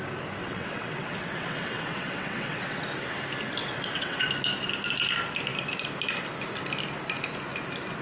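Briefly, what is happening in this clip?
Drip-bag coffee being made in a ribbed glass tumbler.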